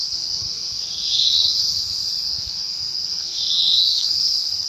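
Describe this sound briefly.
Forest insects shrilling steadily and high.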